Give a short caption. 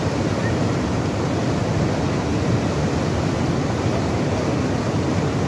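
A fast, silt-laden mountain river in spate rushing over stones close by: a loud, steady roar of white water that never lets up.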